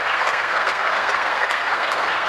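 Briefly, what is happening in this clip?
Sustained applause from a chamber full of members of Parliament, many hands clapping at a steady level.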